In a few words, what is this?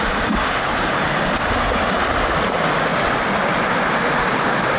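stream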